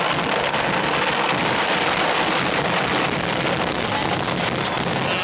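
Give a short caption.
Racing motorcycle engine held at high revs while the rear tyre spins in a burnout, a loud, steady noise throughout.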